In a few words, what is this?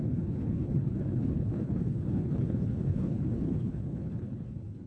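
airliner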